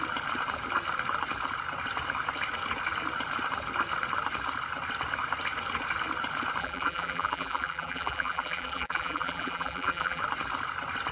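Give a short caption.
Aquarium water bubbling and trickling steadily from air-driven sponge filters, with a constant patter of small bubble pops.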